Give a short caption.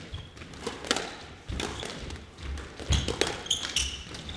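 Squash rally.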